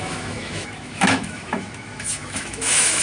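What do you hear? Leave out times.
Brown rice pouring from a bag into the hopper of a rice-polishing machine.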